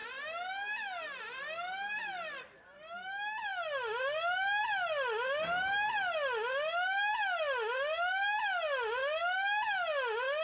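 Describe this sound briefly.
Level-crossing warning siren wailing.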